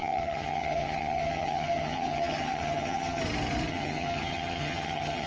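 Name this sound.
siren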